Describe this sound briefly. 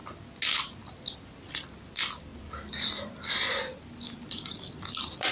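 Close-up eating sounds: chewing and slurping a mouthful of spicy instant noodles, with a few sharp clicks scattered through.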